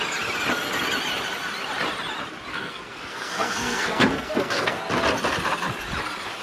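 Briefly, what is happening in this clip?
Traxxas Slash electric RC short-course trucks racing on a dirt track, their motors whining and rising and falling in pitch with the throttle.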